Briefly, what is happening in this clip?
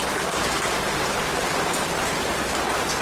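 Small metal clicks of a dial caliper and a micrometer being set on a freshly turned steel crank pin.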